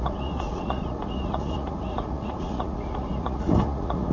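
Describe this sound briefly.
Steady low rumble of a car idling, heard from inside the cabin.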